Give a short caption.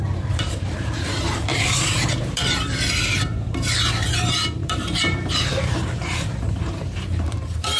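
Metal ladle stirring coconut-milk broth in a metal wok, scraping against the pan in irregular strokes. The broth is stirred steadily to keep the coconut milk from splitting.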